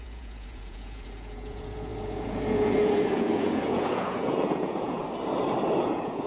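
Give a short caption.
A JR ED79 electric locomotive drawing near and passing close.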